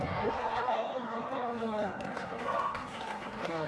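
Several people shouting and calling out over one another on a football pitch, loud cries rising and falling sharply in pitch.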